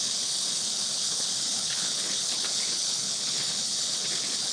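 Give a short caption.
Steady, high-pitched chorus of insects in an outdoor field.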